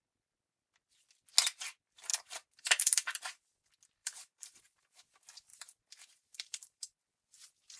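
Translucent glitter slime being pressed flat and squeezed by hand, making wet clicking and crackling squelches. The sounds start about a second in, with the densest bursts about one and a half and three seconds in, then sparser clicks.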